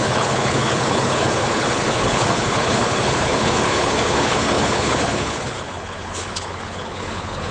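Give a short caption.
Semi-truck diesel engine and road noise heard inside the cab.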